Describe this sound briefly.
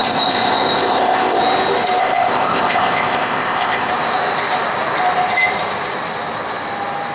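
Bombardier Flexity tram running past with a steady high electric whine over rolling noise and a run of sharp clicks.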